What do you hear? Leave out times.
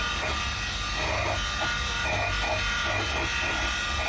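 Flexible-shaft rotary carving tool running with a steady hum, its burr grinding into a small wooden carving in short, uneven bursts as it touches the wood.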